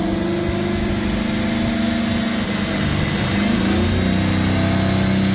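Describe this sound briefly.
2009 GM heavy-duty 6.0L gasoline V8 running.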